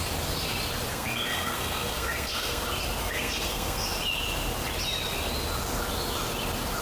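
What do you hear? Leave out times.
Birds chirping and calling, with many short overlapping calls throughout, over a steady low background noise.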